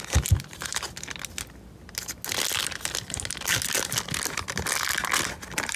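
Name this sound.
card pack wrapper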